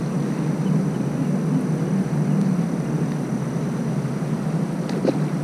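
Steady outdoor background noise, a low rumbling hiss with a faint steady high tone, and one short click about five seconds in.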